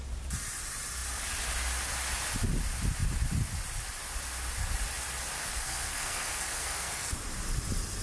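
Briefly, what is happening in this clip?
Garden hose spray nozzle watering plants.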